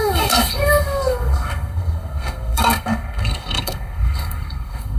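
A cat meowing twice, in pitched calls that rise and fall, in the first couple of seconds. A sharp knock comes about half a second in and another about three seconds in, over a low rumble.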